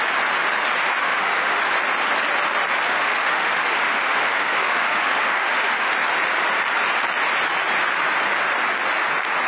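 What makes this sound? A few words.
applause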